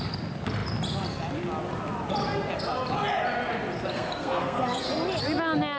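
A basketball being dribbled on a hardwood gym floor, with spectators' voices echoing in the hall. Near the end comes a quick run of high squeaks, typical of sneakers on the court.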